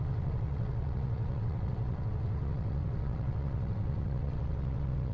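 Peterbilt semi truck's diesel engine running steadily at highway cruise, heard inside the cab as a constant low drone with road noise.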